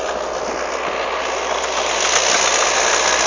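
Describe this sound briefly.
A motor vehicle's engine running steadily, under an even noise.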